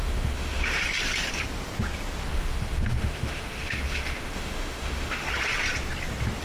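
Shallow water splashing and sloshing in several short bursts as someone moves through a flooded brick-lined mine tunnel, over a steady low rumble.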